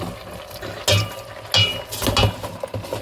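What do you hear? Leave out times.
A spoon stirring bitter gourd and beef in a stainless steel pot, with irregular knocks and scrapes against the pot's side and rim.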